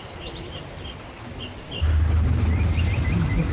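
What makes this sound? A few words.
birds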